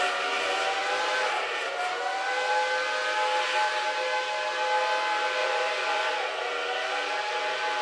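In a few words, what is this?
steam whistle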